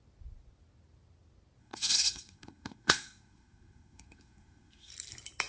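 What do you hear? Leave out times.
Small plastic cosmetic cases handled close to the microphone: clicks, snaps and scraping rustles in about six short bursts with quiet gaps between.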